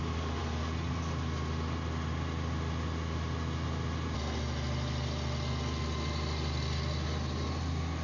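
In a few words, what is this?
excavator engine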